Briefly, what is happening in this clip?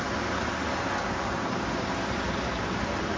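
Steady city street traffic noise, with cars and other road vehicles running past.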